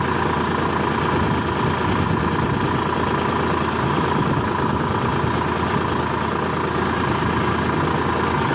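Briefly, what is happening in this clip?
Tractor's diesel engine running steadily under load while pulling an inter-row cultivator through a maize field, heard from the driver's seat, with a steady whine in the mix.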